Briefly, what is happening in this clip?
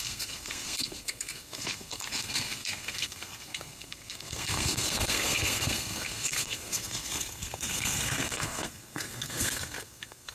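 Plastic housing of an Audi MMI control unit being pried apart by hand: irregular clicks and snaps of plastic clips, with scraping and rustling of handling in between.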